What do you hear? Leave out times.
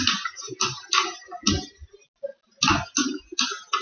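Computer mouse clicking.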